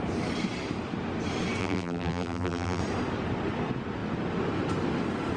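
CC201 diesel-electric locomotive moving past on the tracks, its engine giving a steady low rumble.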